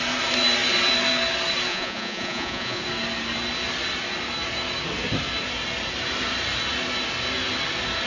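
Shark Rocket Ultra-Light Upright (HV301) vacuum cleaner running steadily on carpet, a continuous motor hiss with a high whine. It gets slightly quieter about one and a half seconds in.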